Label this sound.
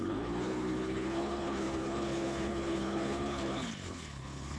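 dirt bike engine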